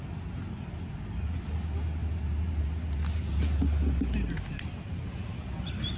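A low rumble swells for about three seconds and fades, followed by a single sharp click.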